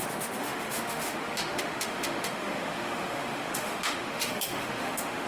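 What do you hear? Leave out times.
Metal kitchen utensils and tongs clinking now and then against steel trays and a stainless counter, a dozen or so short sharp knocks spread out, over a steady background hum.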